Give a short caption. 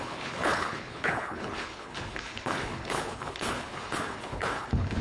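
Table tennis ball clicking sharply off the bats and table. A few single clicks come early.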